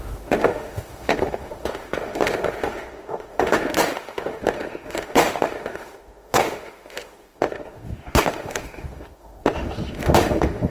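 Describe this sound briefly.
Fireworks going off around the neighbourhood.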